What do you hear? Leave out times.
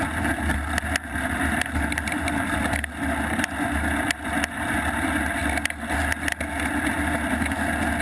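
Loud, steady rumble and rattle picked up by an action camera clamped to a bicycle fork while the knobby front tyre rolls over a snowy trail. The harsh rattling comes from a small loose part inside the camera, which the owner blames for the unpleasant sound.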